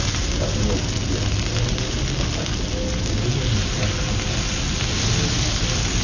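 A5 Kobe beef steak sizzling steadily on a hot teppanyaki griddle as it is sliced, fat spitting on the steel plate.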